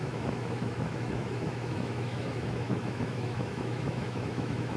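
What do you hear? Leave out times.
Cat purring close to the microphone: a steady low rumble throughout.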